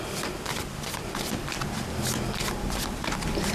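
A deck of tarot cards being shuffled by hand, a quick, irregular run of short card flicks and slaps.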